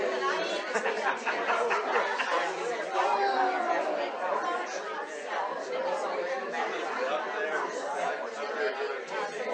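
Indistinct chatter of several people talking at once, overlapping conversations with no single clear voice.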